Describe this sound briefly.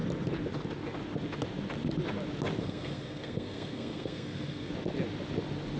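Footballs being struck by players' boots in a passing drill on a grass pitch.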